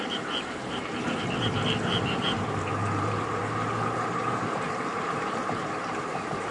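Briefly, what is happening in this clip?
Frogs calling at night.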